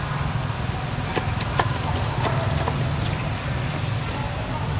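Forest insects keep up a steady high-pitched drone, one unbroken tone. A few light crackles of dry leaf litter come scattered through the first half.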